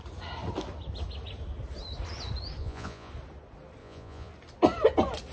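A person coughing twice in quick succession, about four and a half seconds in, against low rustling handling noise. A brief high chirp comes earlier.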